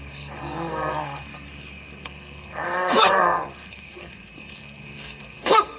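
Drawn-out, wordless human cries, several in a row: a long low call about half a second in, a louder one around two and a half seconds in that slides up and down in pitch, and two short sharp cries near the end.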